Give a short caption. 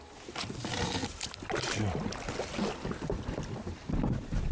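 Small rowboat being rowed: oars dipping and splashing in the water, with scattered sharp knocks of the oars and boat.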